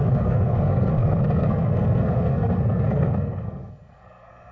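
Saturn V rocket's five F-1 first-stage engines at liftoff: a loud, deep, steady roar that fades away about three and a half seconds in, leaving a faint steady hum.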